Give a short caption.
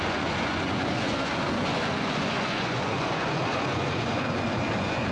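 Airbus A330-300 jet engines at takeoff thrust as the airliner speeds down the runway, lifts off and climbs away.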